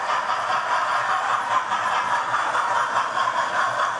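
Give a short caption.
Model trains running on a layout: a steady whir of small electric motors and wheels rolling on the track.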